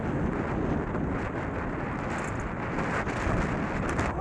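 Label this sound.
wind noise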